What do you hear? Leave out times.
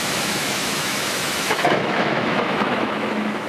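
Heavy rain falling: a loud, steady hiss.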